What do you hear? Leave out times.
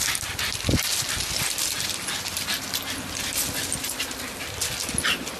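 A dog's paws on loose gravel: scattered crunches and knocks as it leaps at a toy hanging from a tree and lands.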